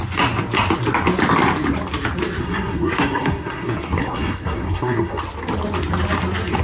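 Goldendoodle puppies licking and lapping soft-serve ice cream from plastic bowls and a cup: a run of quiet, irregular wet smacks and clicks.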